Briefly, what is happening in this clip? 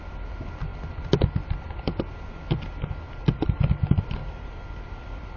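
Typing on a computer keyboard: faint, irregular key clicks in short runs with pauses, over a faint steady hum.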